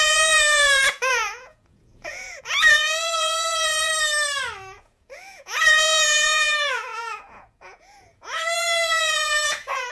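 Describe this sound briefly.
An eight-month-old baby crying hard.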